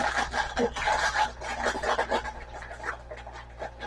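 Plastic packaging being handled, rustling and crinkling in irregular scratchy rubs that thin out and grow quieter in the second half.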